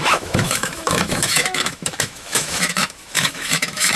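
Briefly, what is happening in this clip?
Nested metal camping pots and lids clinking, scraping and knocking against each other as the cook set is taken apart and set down piece by piece.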